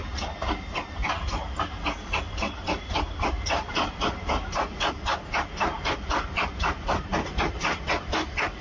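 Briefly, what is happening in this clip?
Steam locomotive working a passenger train.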